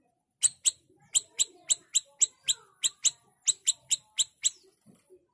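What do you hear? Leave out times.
Siri-siri kecil songbird chattering loudly.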